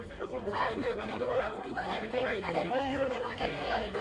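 Only speech: a voice talking continuously and quickly.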